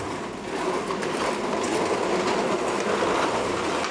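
Hard plastic wheels of children's swing cars rolling fast across a tiled floor: a steady, loud rolling rumble that builds about a second in.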